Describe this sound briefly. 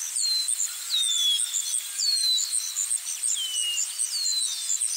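Ambient forest soundscape: a steady, rapidly pulsing high insect trill.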